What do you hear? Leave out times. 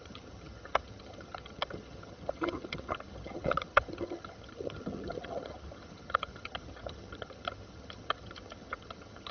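Underwater crackle of a shallow rocky seabed.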